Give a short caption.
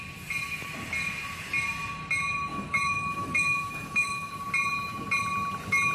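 Freight train passing through a level crossing.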